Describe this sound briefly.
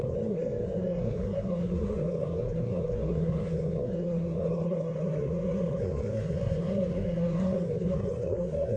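Brushless motors and propellers of an Armattan Rooster FPV quadcopter, heard from its onboard camera.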